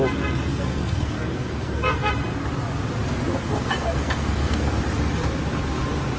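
Street traffic: a steady low engine rumble from passing vehicles, with a short horn toot about two seconds in.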